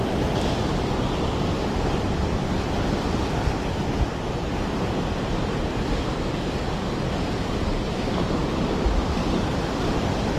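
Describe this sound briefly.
Surf washing on the shore, with wind buffeting the microphone, as a steady rushing noise.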